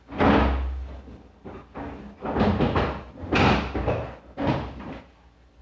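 The plastic basket of a refrigerator's pull-out freezer drawer bumped and scraped while it is wiped with a cloth: a string of knocks and rubs, the loudest with a dull thump about half a second in and another about three and a half seconds in, dying away near the end.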